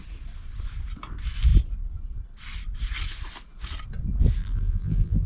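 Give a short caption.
Masonry work: a shovel scraping and turning wet mortar, with many short scrapes and knocks over a steady low rumble.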